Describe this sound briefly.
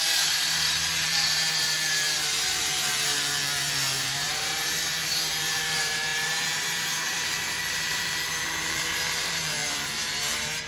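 Gas-powered rotary rescue saw running and cutting into a car's trunk lid, its engine pitch rising and falling as the blade works through the sheet metal. The saw is cutting the trunk open to reach a fire inside.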